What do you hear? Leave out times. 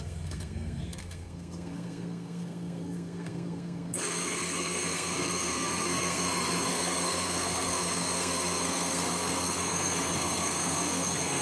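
Belt-driven buffing spindle running with a steady motor hum.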